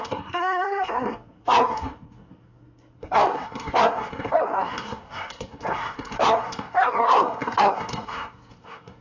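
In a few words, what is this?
dog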